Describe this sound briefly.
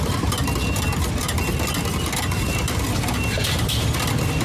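Street-food market din: a steady low engine-like rumble with frequent sharp clicks and clatter.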